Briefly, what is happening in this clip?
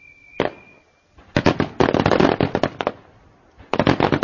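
Daytime aerial fireworks bursting into salvos of rapid, sharp cracking reports.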